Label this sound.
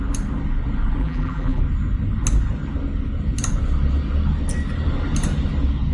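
computer mouse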